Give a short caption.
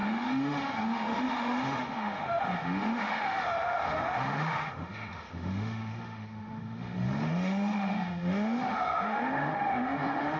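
BMW M3 engine revving up and falling back again and again, with tyres squealing as the car is thrown around a tight cone-and-tyre course.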